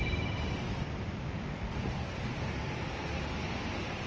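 Steady low rumble and hiss of background noise, with a brief high-pitched tone in the first second.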